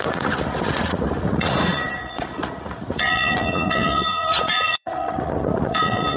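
Church bells ringing, struck again about three seconds in, with sharp bangs of fireworks going off over a steady low rumble.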